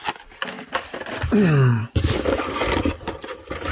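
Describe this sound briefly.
Hot Wheels blister cards and the corrugated cardboard case rustling and scraping as hands dig into the box for the next cars.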